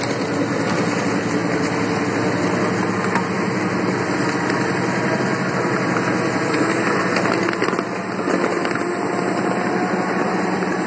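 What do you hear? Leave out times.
Ride-on scale model diesel locomotive and train running along miniature track, a steady mechanical running noise with rapid clicking of the wheels over the rail joints.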